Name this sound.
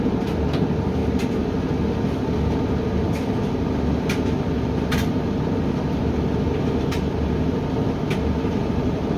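washer-dryer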